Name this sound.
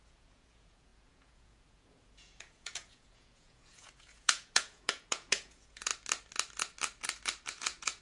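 plastic tapping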